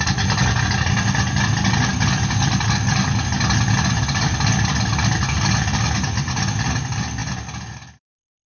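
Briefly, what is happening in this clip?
A 421 cubic-inch stroker LS V8 in a 1975 Buick LeSabre starts up and runs loud.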